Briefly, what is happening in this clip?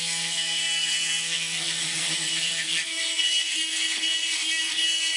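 Dremel rotary tool with a ceramic-tile cutting bit running at speed and cutting away excess clear resin from a model-kit part: a steady high whine with grinding noise over it.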